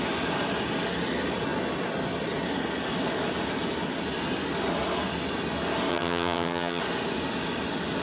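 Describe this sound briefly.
Gas torch burning steadily with an even rushing noise, its flame heating the dented rim of an alloy wheel before the dent is pushed out.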